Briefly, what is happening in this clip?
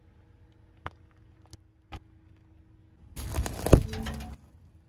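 A car tyre rolls over a small plastic building-block figure and crushes it.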